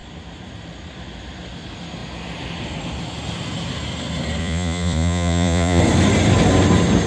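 Historic 1928 MAN tram, a motor car pulling a trailer, running along street track as it approaches and passes close by. Its rumble on the rails grows steadily louder over about six seconds and is loudest near the end.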